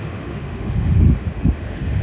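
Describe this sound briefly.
Wind buffeting the microphone in uneven gusts, over the wash of waves on a pebble beach.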